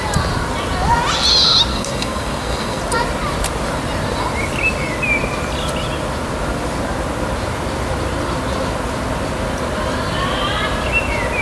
Tyrsovy sady, Pardubice, Česko - Tyrsovy sady
Recorded as part of the graduation work on sound perception.
17 April 2017, 13:00